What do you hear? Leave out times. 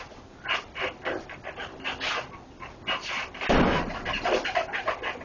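Punches thudding on a hanging heavy bag in quick combinations.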